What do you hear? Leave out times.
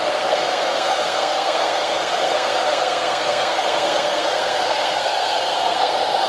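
Hand-held hair dryer running steadily on its low, warm-or-cool setting, blowing air into a basket of lit charcoal briquettes to fan the small fire up. An even rushing with a faint steady whine.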